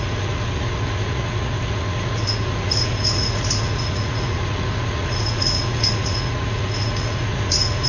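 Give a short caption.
Steady low mechanical hum of a running room appliance, like an air conditioner.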